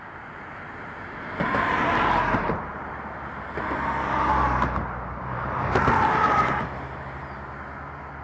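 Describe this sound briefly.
Road traffic: motor vehicles passing by.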